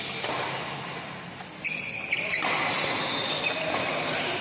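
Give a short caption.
Badminton rally.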